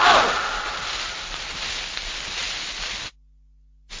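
The closing note of a Latin dance band recording played from a 78 rpm shellac record, fading into the disc's crackle and hiss of surface noise. About three seconds in the sound cuts off suddenly, leaving only a faint hum.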